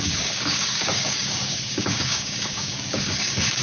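Eggplant slices frying in a pan sprayed with sunflower oil: a steady sizzle with a few short clicks scattered through it.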